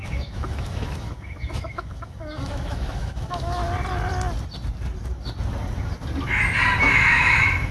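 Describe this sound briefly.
Chickens calling.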